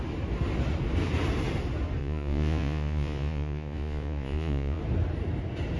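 New York City subway train heard from inside the car while running: a loud, steady rumble of wheels on the rails and car noise.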